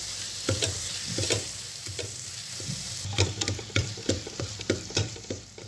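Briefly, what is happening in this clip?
Chopped onions and spices frying in oil in an aluminium pressure cooker pan.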